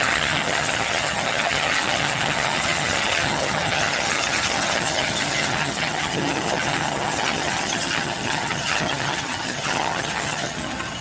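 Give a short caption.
Continuous loud rumbling and clatter of a strong earthquake, as the mud-plaster walls and roof tiles of old wooden buildings break away and crash into the street, with a few heavier thumps of falling debris.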